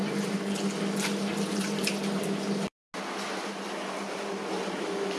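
Steady mechanical hum under a noisy wash of kitchen background, with a few faint clicks; the sound drops out completely for a moment a little past halfway, then the same hum carries on.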